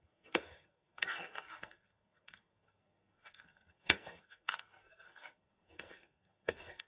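Kitchen knife cutting a tomato into chunks on a plastic cutting board: a series of short, irregularly spaced cuts, the blade coming down onto the board.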